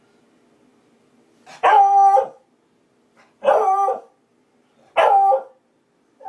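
Beagle baying at a mounted deer head: after a quiet start, four drawn-out, pitched barks about a second and a half apart.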